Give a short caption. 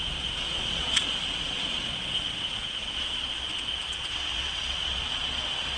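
Outdoor ambience: a low, uneven wind rumble on the microphone under a steady high-pitched hiss.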